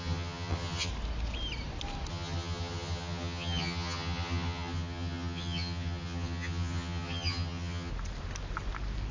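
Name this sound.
bird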